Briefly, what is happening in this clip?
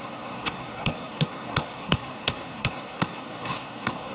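Wooden pestle pounding red chilies in a stone mortar.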